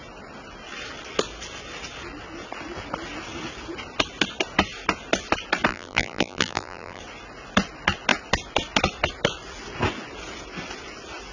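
A bare hand slapping wet mud onto an earthen pit wall: two quick runs of sharp slaps, several a second, with a pause between them.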